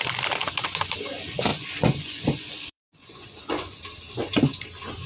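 Plastic spice packet crinkling and rustling as cumin powder is shaken into a steel mixer jar, with a few light knocks against the jar. After a brief dropout, only a few faint clicks of the jar's plastic lid being handled.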